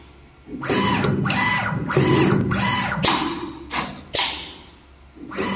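CNC channel letter notching and bending machine at work: its feed motors whir in spells with short rising and falling pitch, broken by four sharp clacks from the notching and bending head.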